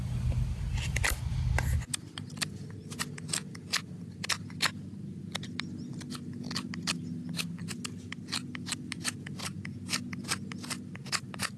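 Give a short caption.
Fixed-blade knife whittling a cedar stick: a run of short, sharp cuts and scrapes at an irregular pace as the blade shaves wood off.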